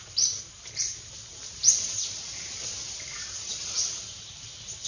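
A few short, high-pitched animal chirps, the loudest about two seconds in, over a faint steady background.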